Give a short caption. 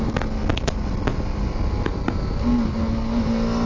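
BMW G 310 GS's single-cylinder engine pulling under acceleration.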